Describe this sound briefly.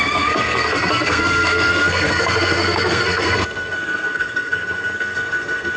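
Electric motor of a DIY shaking sluice table whining as it speeds up, its pitch rising, over a wash of running water.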